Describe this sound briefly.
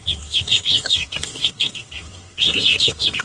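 Young chickens clucking in quick bursts of short calls as they feed from a shared bowl.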